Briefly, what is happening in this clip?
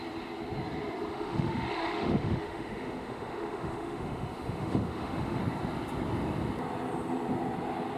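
ATR 42 twin-turboprop airliner taxiing with its engines at low power: a steady propeller and turbine drone with several held tones over a rumbling low end.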